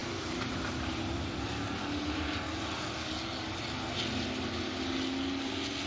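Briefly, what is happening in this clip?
Several dirt-track super trucks (pickup-bodied race trucks) racing laps, their engines running hard together, with the pitch rising and falling as they go down the straights and through the turns.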